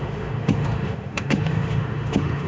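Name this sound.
digging tool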